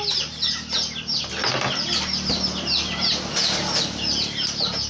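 Chicks peeping over and over in short, high, falling notes, with chickens clucking. A few dull knocks come from a wooden pestle in a wooden mortar.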